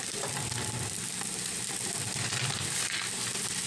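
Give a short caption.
Water boiling hard around a block of instant noodles in a stainless steel saucepan on a gas burner.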